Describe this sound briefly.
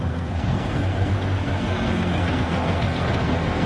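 Evinrude 50 hp two-stroke outboard running in a tub of water after a cold start, given a little throttle.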